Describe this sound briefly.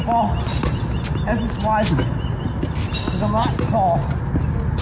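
Tennis practice against a ball machine.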